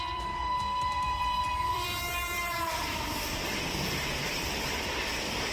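Passenger train's locomotive horn sounding as the train approaches. Its pitch drops as the locomotive passes, about three seconds in. Then comes the steady noise of passenger coaches running past on the track.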